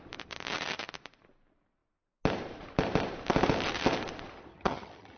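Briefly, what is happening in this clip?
Fireworks going off: dense rapid crackling and popping in repeated bouts, each starting suddenly and dying away.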